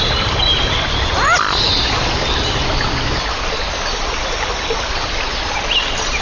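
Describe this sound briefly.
Pond-side wildlife sounds: small birds chirping and twittering throughout.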